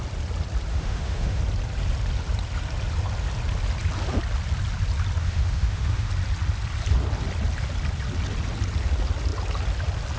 passage sous la cascade du troue noir avec un hydrophone